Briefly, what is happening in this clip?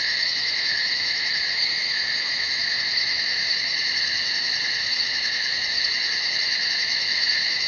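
Steady night chorus of insects: a high-pitched trilling with a fast, even pulse.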